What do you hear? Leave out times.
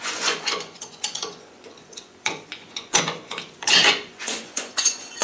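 Steel hand tools clinking and scraping against an R380 gearbox layshaft gear and bearing as the bearing is levered off. An irregular string of sharp metallic clicks and clacks.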